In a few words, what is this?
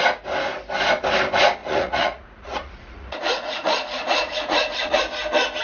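hand saw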